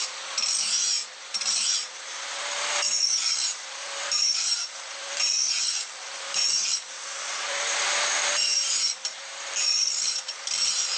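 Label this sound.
angle grinder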